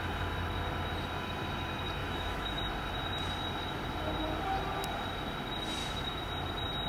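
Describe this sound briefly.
GB Railfreight Class 66 diesel locomotive 66754, with its EMD two-stroke V12 engine, approaching at the head of a coal train of hopper wagons: a steady low engine drone under the rumble of the train on the rails, with a thin high whine throughout.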